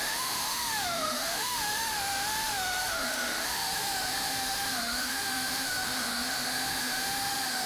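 FPV quadcopter's motors whining in flight. The pitch dips sharply as the throttle is chopped right at the start, wavers up and down for about two seconds, then holds at a steady whine.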